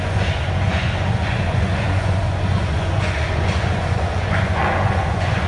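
A steady low rumble with hockey skate blades scraping the ice now and then; the loudest scrape comes near the end.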